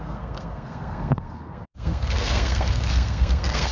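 Clear plastic tunnel cover sheet rustling and crackling as it is pulled back by hand. The sound is fairly soft at first, breaks off for an instant, then is loud and dense from about two seconds in.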